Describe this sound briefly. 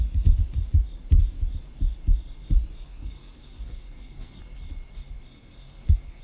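Evening insect chorus.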